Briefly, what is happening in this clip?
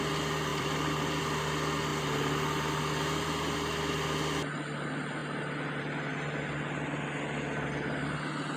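Diesel engine of a JCB 3DX backhoe loader running steadily while it digs.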